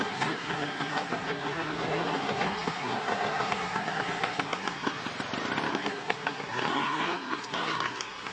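Trials motorcycle engine running at low revs under light, stop-start throttle. About three-quarters of the way through it revs up and falls back, then runs a little quieter.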